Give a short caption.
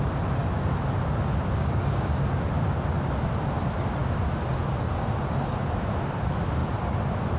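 Outdoor dusk ambience: a steady low rumble with faint, brief high-pitched bird chirps scattered throughout.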